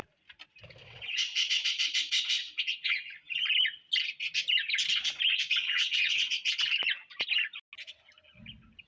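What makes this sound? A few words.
budgerigar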